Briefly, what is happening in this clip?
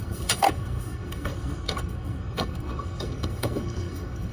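Plastic clicks and taps of a halogen headlight bulb being handled and worked into its slot in the headlight housing.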